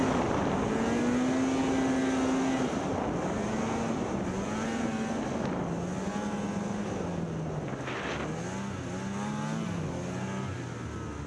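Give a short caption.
Snowmobile engine running under throttle as the sled travels over snow.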